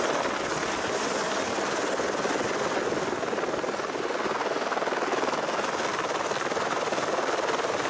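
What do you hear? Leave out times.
Helicopter hovering and manoeuvring low close by, its rotor and engine noise loud and steady.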